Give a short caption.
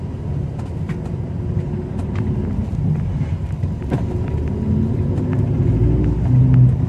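Iveco Daily route minibus driving, heard from inside the cabin: a low engine hum with road noise.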